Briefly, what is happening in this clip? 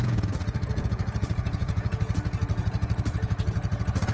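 CFMoto CF625 ATV's single-cylinder four-stroke engine running steadily at low speed.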